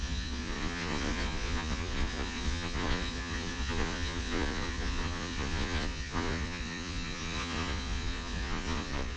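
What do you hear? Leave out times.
Mountain bike riding over rough, rocky trail: the tyres on rock and the bike rattling, with a steady rush of wind noise and small knocks throughout.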